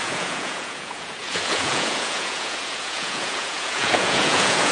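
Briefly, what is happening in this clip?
Ocean surf.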